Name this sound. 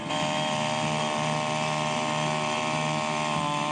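ice auger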